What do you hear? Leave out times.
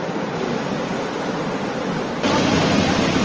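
Muddy flash-flood water rushing and churning with debris, a steady noise.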